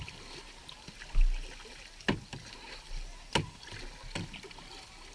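Double-bladed kayak paddles dipping into calm water: about five sharp splashes at an uneven rhythm of a second or so. A loud low thump comes about one and a half seconds in.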